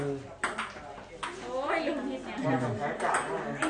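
Table tennis ball clicking sharply off the paddles and the table, a handful of hits at uneven spacing, with people talking over it.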